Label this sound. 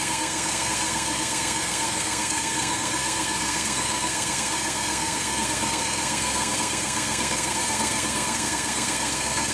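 car engine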